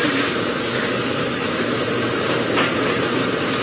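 Steady room noise in a large room: a low hum with a hiss over it, and a brief faint tap near the end.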